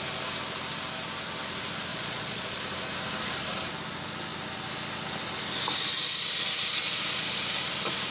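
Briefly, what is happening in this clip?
Beef curry masala frying and sizzling in an open aluminium pressure cooker, while a spatula stirs it and knocks and scrapes against the metal pot.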